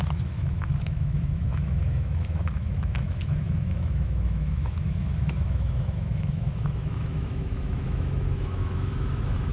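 Steady low rumble of an off-road vehicle engine running nearby, with scattered light clicks. Near the end a higher engine tone joins in.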